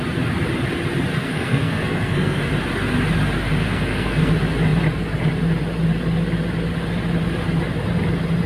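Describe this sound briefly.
Engine and road noise of a moving bus, heard from inside, with a steady low drone throughout.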